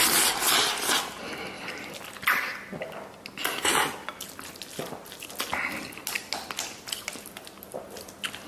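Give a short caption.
Close-miked eating sounds: a man chewing and smacking mouthfuls of rice mixed with tomato-and-egg stir-fry and pork, with small clicks from chopsticks on the ceramic bowl.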